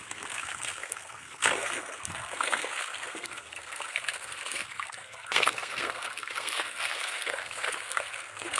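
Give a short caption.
Water gushing and splashing through a cut in the earthen bank of an irrigation channel, with repeated sharp strikes of a hoe chopping into the wet mud.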